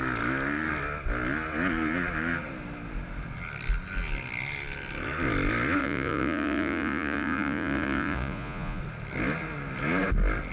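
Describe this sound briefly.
Dirt bike engine heard from the bike's own camera while racing, revving up and down repeatedly as it accelerates and backs off.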